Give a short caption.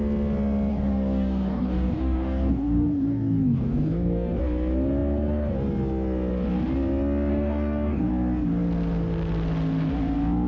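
Sport motorcycle engine running hard through the bends, its pitch rising and falling repeatedly as the rider accelerates, shifts and rolls off the throttle.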